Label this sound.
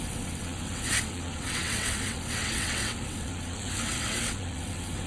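nail drill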